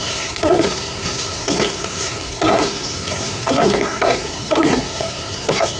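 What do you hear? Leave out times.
Bottle-gourd peel frying in hot oil in a pan, sizzling steadily.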